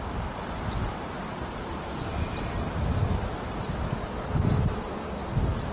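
Low rumble of a tank-car freight train rolling away, swelling twice with gusts on the microphone, with short high chirps coming more and more often from about two seconds in.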